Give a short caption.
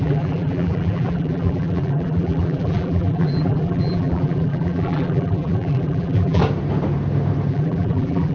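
Indesit IDC8T3 8 kg condenser tumble dryer running through its drying cycle: a steady low hum from the drum turning, with occasional light knocks.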